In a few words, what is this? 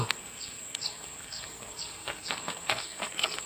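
chirping animal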